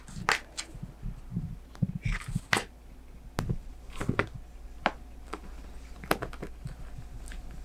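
Scattered sharp clicks and crackles, about ten at irregular intervals, from a cat playing with a wand toy on the floor, over a faint steady hum.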